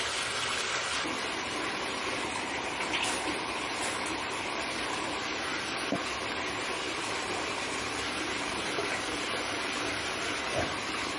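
Water running steadily into a bathtub while a dog is being bathed, with a single sharp click about five and a half seconds in.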